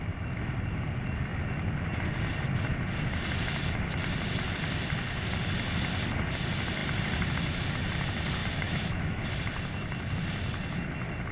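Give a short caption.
Steady wind rushing over the camera's microphone during a parachute descent under an open canopy.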